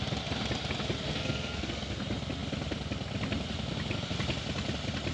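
Motorcycle engine idling steadily at a standstill.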